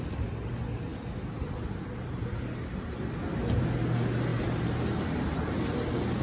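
Steady low machine hum over shopping-mall background noise, louder from about three and a half seconds in, when the escalator is under foot.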